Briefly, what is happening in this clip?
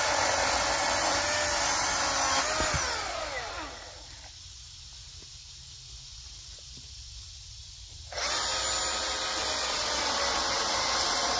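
Milwaukee M18 FUEL 14-inch cordless chainsaw cutting through fallen branches in three separate runs.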